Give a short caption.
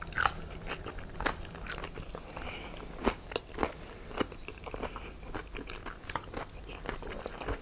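Close-miked chewing and biting of eggplant mnazzala (fried eggplant and potato stewed with beef) and rice, with wet mouth sounds and irregular sharp clicks.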